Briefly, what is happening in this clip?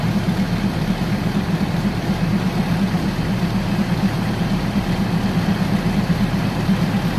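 Diesel engine of a passenger train running steadily, heard from on board.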